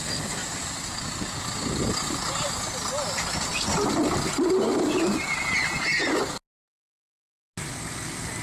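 John Deere tractor towing a trailer, its engine running steadily, with indistinct voices over it from about one and a half seconds in. About six and a half seconds in, the sound cuts out completely for about a second, then the engine noise returns.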